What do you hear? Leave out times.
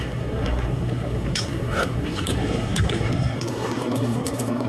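A person eating melon bingsu, shaved ice with melon: faint chewing and crunching with scattered light clicks, and three soft knocks spread through.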